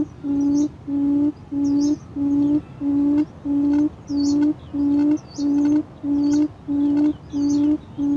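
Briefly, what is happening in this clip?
Chim cút (buttonquail) lure call.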